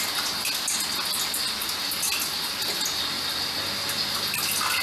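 Hot sparge water trickling slowly and steadily from a stainless saucepan onto the grain bed in a plastic lauter bucket while a homebrewer sparges the mash.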